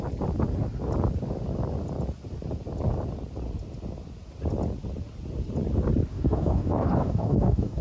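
Wind buffeting the microphone: a low, uneven rush that rises and falls in gusts, strongest near the end.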